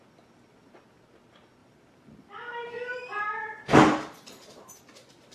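A high-pitched, wavering cry lasting about a second and a half, from a cat or a small child, then a single sharp knock or bang, the loudest sound, followed by a few light clicks.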